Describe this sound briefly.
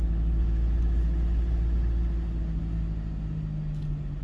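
Steady road and engine rumble of a car cruising on an expressway, heard from inside the car, with a low engine hum that drifts up and down in pitch.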